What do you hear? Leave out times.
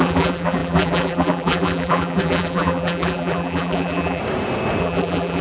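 SEPTA Silverliner V electric multiple-unit train rolling in on flat wheels: a rapid, rhythmic pounding from the wheel flats that grows steadily louder as the cars come alongside.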